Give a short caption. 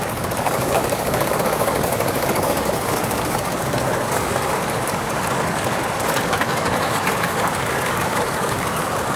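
Gauge 1 live-steam model train running past on garden track, its wheels and wagons clicking and rattling steadily over the rails.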